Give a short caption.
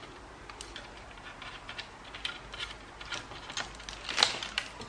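Irregular small clicks, taps and light scrapes from hands fitting cables and plastic and metal parts into an open ThinkPad T430 laptop chassis, with a few sharper clicks scattered through.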